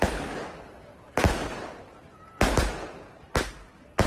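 Aerial fireworks going off in quick succession: about seven sharp bangs, several in close pairs, each with an echoing tail.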